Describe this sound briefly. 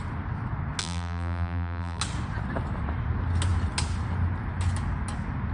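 Backswords clashing blade on blade in a fencing bout.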